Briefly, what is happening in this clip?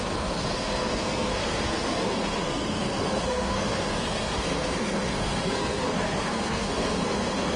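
Freight train of empty coal gondolas rolling past close by: a steady rolling noise of steel wheels on rail, with faint steady squealing tones over it.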